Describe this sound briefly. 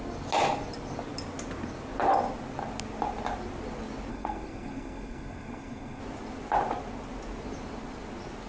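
Kitchen knife slicing through boiled potatoes and knocking on a plastic chopping board.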